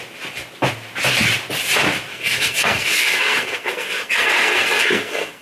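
Irregular rubbing and rustling with a few light clicks as resin model-kit parts are handled and fitted together.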